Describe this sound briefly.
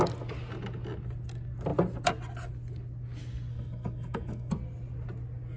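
Cables being handled and plugged in among the connectors under a mixing desk: scattered clicks and knocks.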